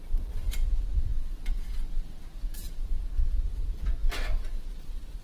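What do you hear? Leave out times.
Metal spatulas scraping and clacking on a Blackstone flat-top griddle as they toss a ground-beef, potato and pea hash, which sizzles on the hot steel. Several sharp scrapes stand out.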